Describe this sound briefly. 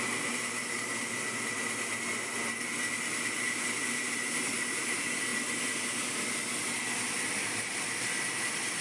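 Large vertical band saw running and cutting through a big log: a steady, loud whine and hiss.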